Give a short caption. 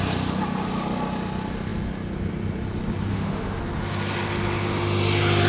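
Motor vehicles passing on a nearby road: three passes, each swelling and fading away.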